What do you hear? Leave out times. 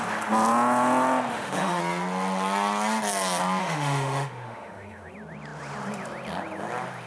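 Rally cars sliding through a gravel slalom turn one after another. First a BMW 3 Series saloon's engine revs hard up and down in quick swings.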